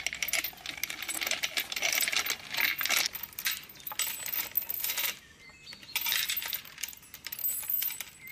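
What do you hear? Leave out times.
Runs of quick, light metallic clinking and clicking.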